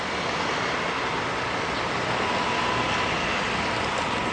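Steady street traffic noise on a city road: an even rush with no breaks, and a faint steady tone coming in about two seconds in.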